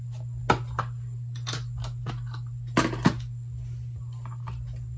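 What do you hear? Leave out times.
Stationery handled and set down on a wooden desk: a plastic pencil case, notebook and steel ruler giving a handful of scattered taps and clacks over a steady low hum.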